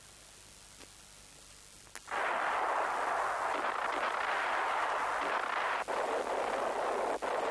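Artillery fire on an old war-film soundtrack: after a couple of seconds of faint hiss, it starts suddenly just after a click and runs on as a loud, continuous din, with a few brief dips near the end.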